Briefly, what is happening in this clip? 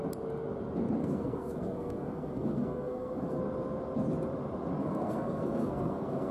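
Keisei Oshiage Line electric train heard from inside the carriage, its traction motor whine rising slowly in pitch as the train gathers speed after a station stop, over a steady rumble of wheels on rail.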